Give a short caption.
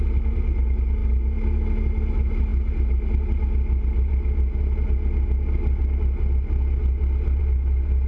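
Touring motorcycle cruising at steady highway speed: a continuous engine drone under heavy wind rumble on the bike-mounted microphone.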